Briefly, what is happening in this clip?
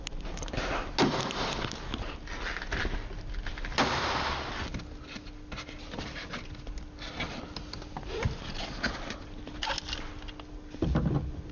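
A small power tool runs in spurts, its motor speeding up and slowing down, amid knocks and handling noise. It is used while cutting a hole in a plastic speaker adapter to pass the wires through.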